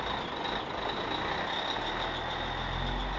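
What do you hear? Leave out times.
Cabover Peterbilt 362 semi truck's diesel engine running as the rig pulls forward.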